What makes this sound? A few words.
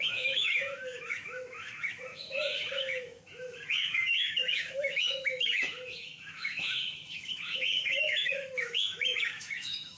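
zebra dove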